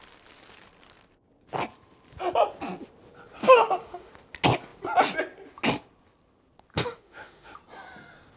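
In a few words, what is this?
human breathing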